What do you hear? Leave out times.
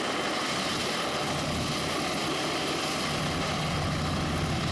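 An NH90 helicopter's twin Rolls-Royce Turbomeca RTM322 turboshaft engines run at ground idle with the main rotor turning, during the checks before taxi. The sound is a steady, loud turbine whine with a high-pitched tone over the rotor's low rumble.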